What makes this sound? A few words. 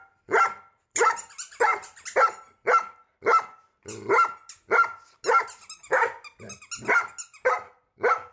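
dog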